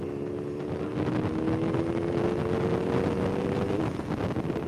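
Motorcycle engine running at road speed, its note rising slowly as the bike pulls, then dropping away about four seconds in, over wind and road noise.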